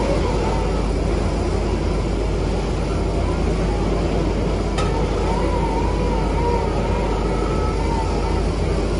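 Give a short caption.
Diesel engine of an XCMG XR360 rotary drilling rig running steadily, a constant low rumble with a faint wavering whine on top.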